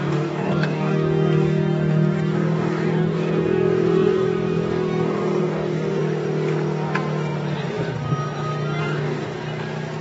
Soundscapes > Urban
Apple Festival Parade warmup vTWO September 13 2025
Parades, I'm sure, number the tens of thousands on this planet every year. Many people enjoy watching parades and even taking part in parades. Here in southern Illinois, every year in the fall the Apple Festival Parade attracts thousands of spectators and is quite popular with young and old. I enjoy the parade. However, being a field recordist, I'm also fascinated by the staging areas, where the bands begin their warmups and "practice their chops". Similar to pulling back the curtain in the Wizard of Oz to see the wizard making the sounds. This recording, I did, in a similar setting. I was about five blocks from the main street where the actual parade route is, watching the big school buses, and charter buses, stop and let the marching bands off where they could warm up. Towards the very end of this recording, you will hear -- in the distance -- the sirens of the police cars and fire engines, kicking off this year's Apple Festival Parade.
Marching-Band, Outdoors, Parade, Parade-Warm-up